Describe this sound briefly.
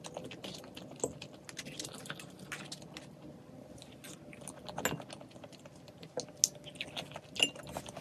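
Close-miked eating sounds: chewing and crunching with small clicks.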